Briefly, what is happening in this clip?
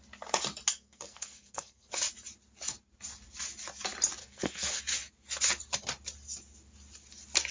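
Paper envelopes and cash being handled and rustled, with many short, crisp rustles and scrapes.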